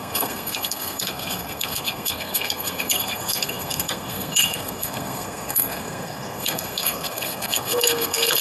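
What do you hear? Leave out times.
Metal tools and engine parts clinking and clicking in short, irregular taps as a wrench and gloved hands work the timing-belt tensioner pulley and its bolt, with a few louder clinks scattered through.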